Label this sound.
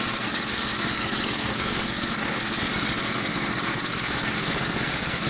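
generator engine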